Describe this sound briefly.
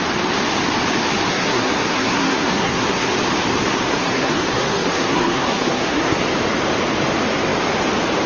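Steady rushing roar of a waterfall and whitewater pouring through a narrow rock gorge.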